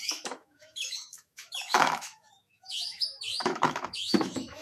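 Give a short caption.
Plastic scraping, creaking and clicking as a Honda Vario scooter's under-seat storage compartment is handled and worked loose by hand. The sounds come irregularly.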